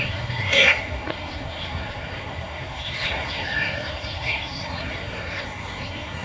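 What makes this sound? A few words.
rooster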